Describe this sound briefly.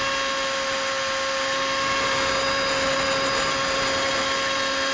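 Bixler 1.1 RC plane's 2620 1900 kV brushless outrunner motor and propeller, heard from the onboard camera.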